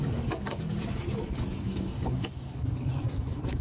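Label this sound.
car engine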